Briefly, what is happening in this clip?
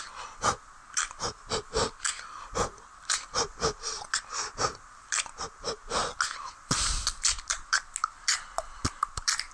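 Solo beatboxing: a fast, uneven run of sharp, mouth-made percussive clicks, kicks and snares.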